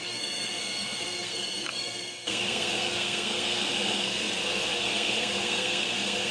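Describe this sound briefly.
Woodworking power tools: a few knocks and clicks.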